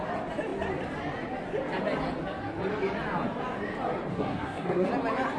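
Overlapping chatter of many teenage voices talking at once, steady throughout.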